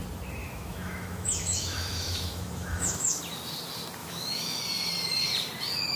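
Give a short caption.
Forest birds calling.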